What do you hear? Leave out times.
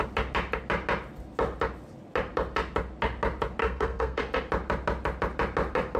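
Kitchen knife rapidly chopping raw salmon on a cutting board.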